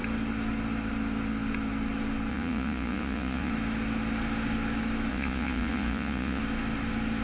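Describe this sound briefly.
ATV engine running at a steady cruising speed, a constant even drone, with a few light clicks scattered through it.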